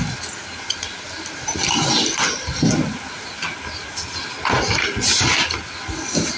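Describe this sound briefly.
Rummaging in a fabric zip pencil case on a desk: scattered rustles, scrapes and light clicks as pens are handled and a notebook is put down.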